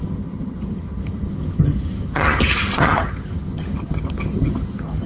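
Black Master Lock Model 90 trigger lock parts handled and set down on a hard tabletop: a few sharp knocks and clacks, the loudest about three seconds in.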